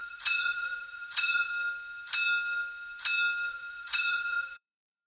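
Locomotive bell sound from the sound decoder of a PIKO N-scale BR 82 steam locomotive model (function F4). One high bell struck about once a second, six strikes, each ringing on until the next, stopping abruptly about four and a half seconds in.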